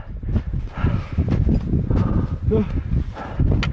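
Wind rumbling on the microphone, with a climber's footsteps and gear rustling as he walks up the snowy summit ridge; a voice says "Go" near the end.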